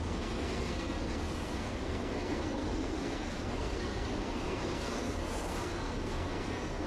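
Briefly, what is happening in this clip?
Double-stack intermodal freight train's well cars rolling past at close range: steel wheels running on the rails with a steady, loud noise.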